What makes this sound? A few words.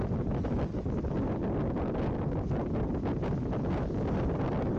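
wind noise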